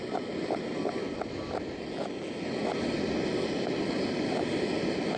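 A knife dicing an onion on a board, a run of light quick chops about two to three a second, over the steady rushing hiss of a camp gas burner heating a pot of water.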